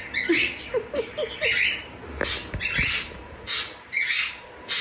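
Sulphur-crested cockatoo squawking: a string of about eight short, harsh squawks, roughly one every half-second, with a few short low rising notes near the start.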